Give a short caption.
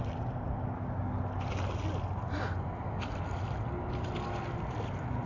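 Shallow water sloshing and lapping close to the microphone, over a steady low rumble, with scattered small splashes and clicks.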